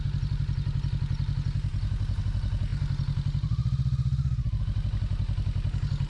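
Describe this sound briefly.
Motorcycle engine running at low revs, a steady low drone.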